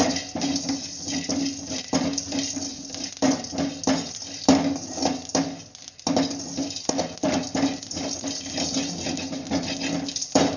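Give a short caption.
Perforated metal ladle stirring and scraping curry leaves, cumin and pepper as they dry-roast in a metal kadai: a quick, irregular run of clicks and scrapes over a steady low hum.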